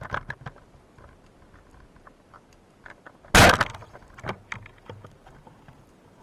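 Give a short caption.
Speargun fired underwater.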